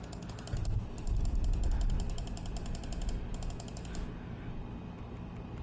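Computer mouse scroll wheel spun in three quick runs: rapid, evenly spaced ratcheting clicks, with a low rumble of desk handling about half a second in.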